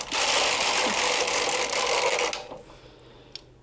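Carriage of a Singer domestic knitting machine pushed along the needle bed, knitting a row of two-colour Fair Isle with a continuous mechanical rattle that stops about two and a half seconds in. A single faint click follows near the end.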